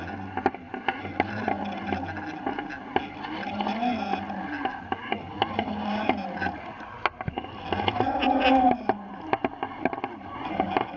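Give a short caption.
Underwater audio of a boat motor droning, its pitch wavering up and down, with frequent sharp clicks and knocks from the fishing rig and camera in the water.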